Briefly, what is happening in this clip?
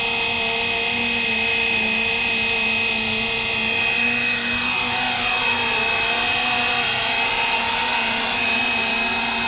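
Electric RC scale Huey UH-1 helicopter on Bell 206 mechanics, its main and motor-driven tail rotors running with a steady layered whine.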